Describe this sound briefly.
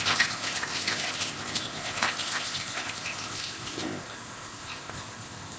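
Soaked moong dal deep-frying in hot oil inside a wire-mesh strainer.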